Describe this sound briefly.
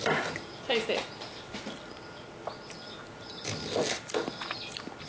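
Kitchen clatter: a few sharp knocks and clinks of utensils and dishes being handled during cooking.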